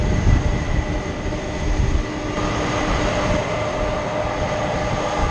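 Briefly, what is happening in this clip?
Boeing 747-400F freighter's four jet engines running at low taxi power: a steady whine of several held tones over a rough low rumble.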